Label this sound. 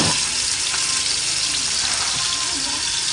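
frying food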